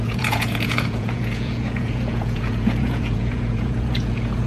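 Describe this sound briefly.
Close-up eating sounds: biting into and chewing a fried chicken drumstick.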